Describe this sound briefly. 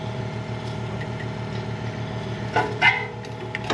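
Two short bursts of a power tool spinning out the 17 mm brake caliper bolts, each winding down in pitch as it stops. Scattered metal clicks and knocks follow as parts are handled, over a steady hum.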